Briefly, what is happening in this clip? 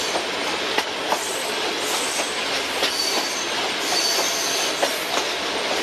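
Train running over the track: steady rolling noise with wheels clicking over rail joints and points, and several brief high-pitched wheel squeals.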